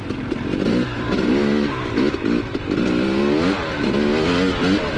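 KTM 250 dirt bike engine revving up and down repeatedly as the throttle is worked on a rough singletrack, the engine note rising and falling about once or twice a second.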